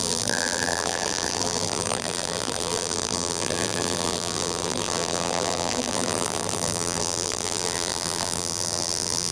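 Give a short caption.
Italian honey bees buzzing steadily over an open hive, a continuous low hum, with a few faint clicks as the frames are handled.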